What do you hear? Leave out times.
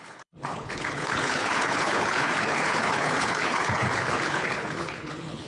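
Audience applause.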